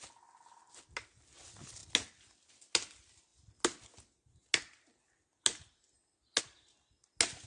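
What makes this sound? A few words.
wood chopping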